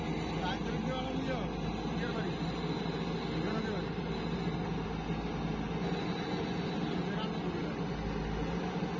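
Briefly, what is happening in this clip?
Diesel engine of a JCB 3DX backhoe loader running steadily as the machine drives through mud with its front bucket down.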